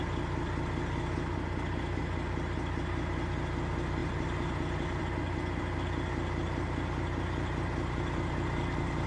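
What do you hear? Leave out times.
Semi truck's diesel engine running steadily at low revs, with a thin steady whine over it.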